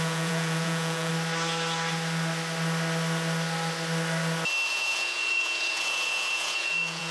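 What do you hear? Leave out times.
Festool random-orbit sander with dust extraction running steadily against the rusty steel plate of a Japanese saw, stripping the rust, as a steady motor hum over sanding noise.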